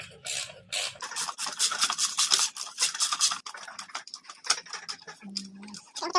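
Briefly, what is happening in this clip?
Hand work on motorcycle parts: a string of sharp clicks, taps and short scraping strokes, some in quick even runs.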